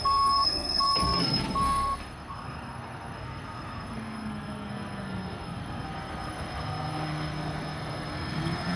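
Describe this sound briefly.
Front-loader garbage truck backing up.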